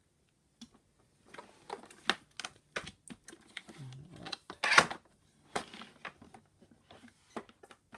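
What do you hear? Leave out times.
Hard plastic parts of a new Hoover FloorMate Edge floor cleaner clicking and knocking as they are handled during unboxing.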